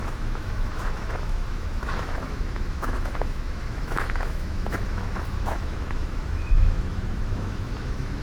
Taizoin, zen garden, Kyoto - seven stones and white sand, eight stones and black sand
graveled ocean
mute in his reality fragments
- analogue melancholy -
Kyoto Prefecture, Japan, November 2014